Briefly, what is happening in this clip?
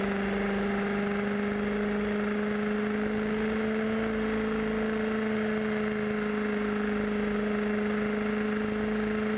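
Radio-controlled Tamiya car's motor and gears whining steadily at cruising speed over a hiss of road noise.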